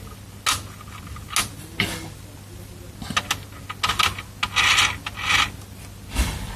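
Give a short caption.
Plastic clock gears clicking and clattering as they are picked up and fitted onto the posts of a clear plastic clock case: a string of irregular sharp clicks with a few short rattles.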